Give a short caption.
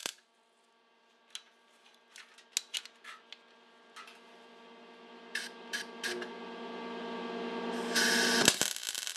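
MIG welder laying two tack welds on clamped steel pieces.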